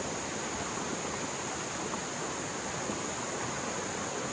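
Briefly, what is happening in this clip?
Mountain stream swollen by heavy rain, flowing fast: a steady, unbroken rush of water.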